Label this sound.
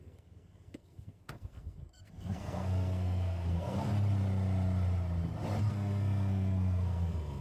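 car engine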